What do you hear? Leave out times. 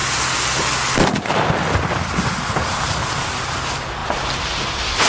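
Funke Mixed Flowers P1 firecrackers with fountain pre-burners going off one after another.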